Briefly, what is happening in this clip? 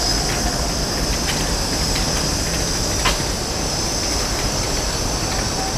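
Street ambience while walking: a steady high-pitched insect drone over a low rumble of wind on the microphone, with a few faint clicks.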